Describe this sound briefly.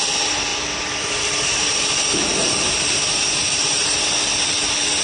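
Double scissor parking lift's drive motor running steadily as the platform rises.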